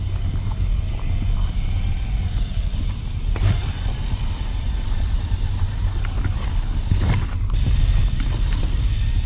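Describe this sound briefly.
Axial Capra RC rock crawler's electric motor and geared drivetrain whining, its pitch wavering with throttle as it crawls over gravel and brush.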